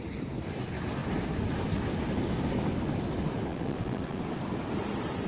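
Ocean surf breaking and washing up the beach: a steady rushing noise, heavy in the low end, that swells to its loudest two or two and a half seconds in and then eases.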